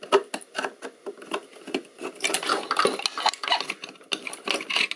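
Metal clicks, rattles and scrapes of an RT-351 military radio's front panel and frame being worked loose by hand, sparse at first and much busier from about halfway through.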